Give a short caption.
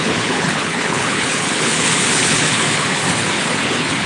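A truck driving steadily along a city street.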